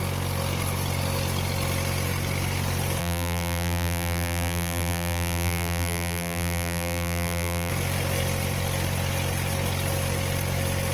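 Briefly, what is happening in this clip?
A machine running steadily: a constant low drone with a steady hum above it, never changing in pitch or level.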